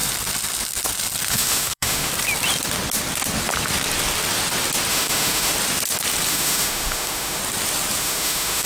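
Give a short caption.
Wood-ember cooking fire crackling, with frequent sharp pops over a steady hiss, under a pig's head roasting on a stick.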